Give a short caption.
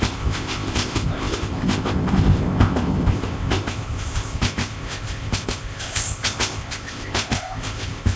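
Passenger train running at speed, heard from inside a carriage: a steady low rumble with frequent, irregular clicks and knocks of the wheels on the track.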